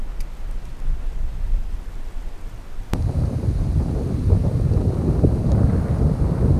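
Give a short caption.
Wind buffeting the camera microphone, a heavy low rumble.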